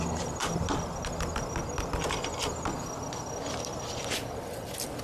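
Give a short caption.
Plastic cell-cover strip of a car battery being pressed back down over the cell openings: a series of irregular light clicks and knocks of plastic on plastic, over a low steady hum.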